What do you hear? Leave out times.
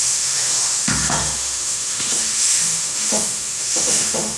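Ground masala paste sizzling in a hot metal kadai of sautéed mushrooms as it is poured in and stirred with a wooden spatula, with a few knocks and scrapes of the spatula against the pan.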